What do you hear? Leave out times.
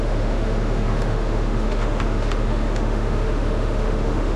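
Heat pump outdoor unit running: a steady, loud hum of compressor and condenser fan.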